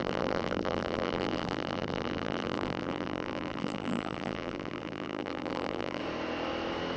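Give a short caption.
Honda SH150i scooter's single-cylinder four-stroke engine running under way, its pitch rising as it speeds up and falling as it eases off several times, over a steady rush of wind and road noise.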